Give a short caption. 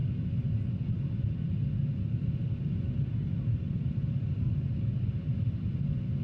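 Steady low cabin roar of a Boeing 737-800 climbing out, its CFM56-7B turbofan engines and the airflow heard through the cabin wall from a window seat over the wing, with a faint steady hum held under it.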